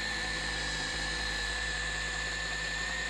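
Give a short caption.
Small handheld micro polisher running steadily with a steady whine, polishing a car's painted panel to remove the haze left by 3000-grit wet sanding. Its pitch shifts slightly a few times as the pressure on the pad changes.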